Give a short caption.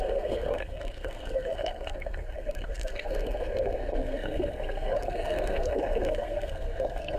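Fast-flowing stream water heard with the microphone submerged: a muffled, steady underwater rush.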